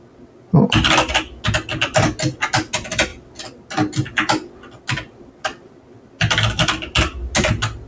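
Computer keyboard typing in quick bursts of keystrokes. It begins after about a second and a half of quiet and pauses briefly around the middle.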